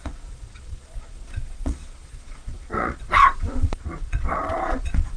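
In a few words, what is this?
puppy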